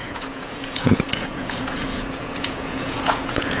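A plastic spoon scooping wet seeds and pulp out of a halved melon: soft wet scraping and squishing, with one sharper click about a second in and a few small ticks near the end.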